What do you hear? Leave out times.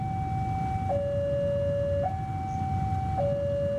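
Level-crossing warning alarm sounding a two-tone signal.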